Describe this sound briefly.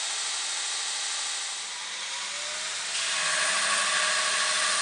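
Belt grinder grinding the bevels of a hardened steel chopper blade.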